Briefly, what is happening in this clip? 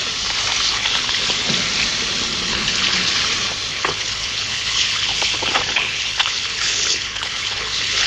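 Steady hiss of an old film soundtrack.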